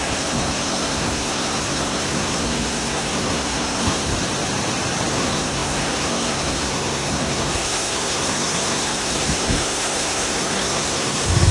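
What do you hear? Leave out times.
Steady rushing noise with no distinct events.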